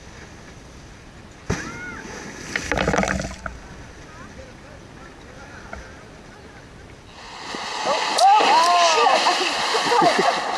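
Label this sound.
wakeboard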